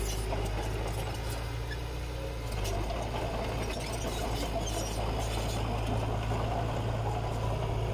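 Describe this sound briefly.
Diesel engine of heavy earthmoving equipment running continuously with a steady low drone.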